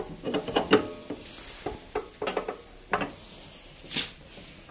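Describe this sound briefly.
Portafilter being fitted and twisted into the group head of a Rancilio espresso machine.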